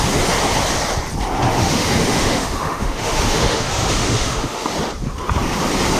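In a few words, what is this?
skis on snow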